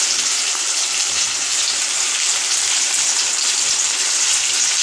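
Chopped onions and tomatoes sizzling in hot oil in a kadhai, a steady even hiss.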